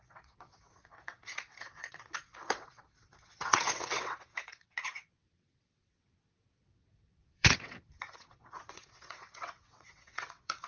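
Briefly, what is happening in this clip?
Small plastic packaging from a 5 Surprise Mini Brands capsule crinkling and tearing as it is opened by hand. The noise comes in irregular bursts with quiet pauses between, and there are a couple of sharp clicks.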